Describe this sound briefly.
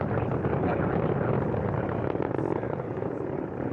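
Atlas V rocket's RD-180 first-stage engine heard from about three miles away as it climbs after liftoff: a loud, steady, crackling rumble.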